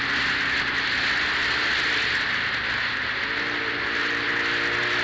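Motorcycle engine heard from the rider's position over a steady rush of riding wind. Its note is faint, off the throttle, for about four seconds, then comes back strongly and rises gently as the bike accelerates again.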